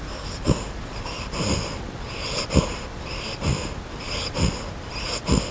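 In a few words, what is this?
dog breathing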